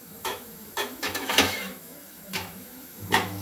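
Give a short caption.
Kitchen utensils handled while cooking chapatis: scattered clicks and knocks of a steel plate and a tawa.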